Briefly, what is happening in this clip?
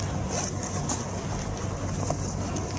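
Steady low hum with faint scattered clicks and rustles.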